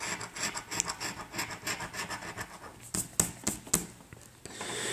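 Scratch-off lottery ticket being scratched, a faint rasping of short scraping strokes across the coating, with a few sharper scrapes about three seconds in.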